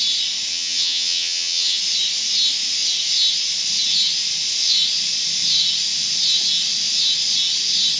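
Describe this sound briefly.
Summer insect chorus: a steady high buzz.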